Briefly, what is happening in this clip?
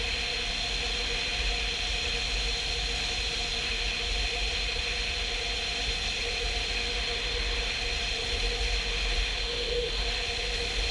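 Motorcycle cruising steadily at speed: heavy wind buffeting on the camera's microphone over a steady engine drone and road noise.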